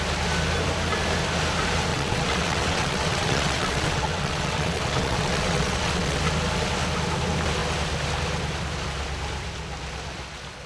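Engines of a fleet of small motorboats running steadily on a river, mixed with the rush of water from their wakes; the sound fades out near the end.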